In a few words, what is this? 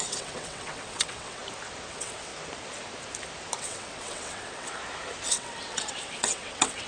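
dishes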